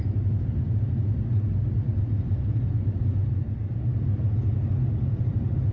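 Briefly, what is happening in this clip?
Steady low rumble inside the cabin of an Airbus A350-900 climbing out after takeoff: its Rolls-Royce Trent XWB engines and the airflow along the fuselage, heard from a window seat behind the wing.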